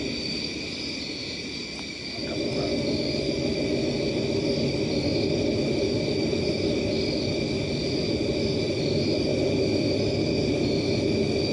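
The unexplained 'strange sound' heard in the sky above a house: a steady drone of several held high tones over a dense low layer. The low layer fades briefly and swells back about two seconds in.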